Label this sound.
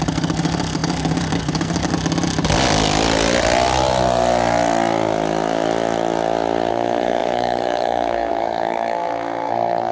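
dragster engine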